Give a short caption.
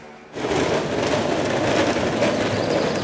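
A faint engine hum from a vehicle on the street, sinking slightly in pitch.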